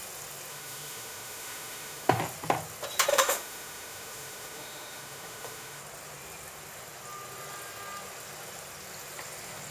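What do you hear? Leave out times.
Mysore bonda batter balls deep-frying in hot oil in a kadai, a steady low sizzle.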